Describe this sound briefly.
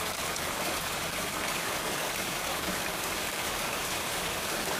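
Steady rain-like hiss, even throughout, with a faint scattered patter of tiny ticks.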